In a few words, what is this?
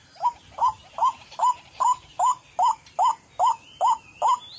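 waterhen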